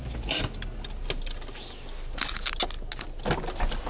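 Cabin sounds in a car standing in traffic: a low steady hum with a scatter of clicks and knocks, one about half a second in and a quick cluster of them in the middle.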